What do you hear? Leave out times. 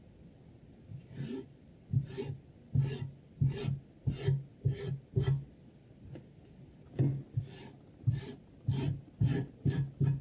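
Sharpening stone of a guided knife-sharpening system rasping along the edge of an M390-steel chef knife.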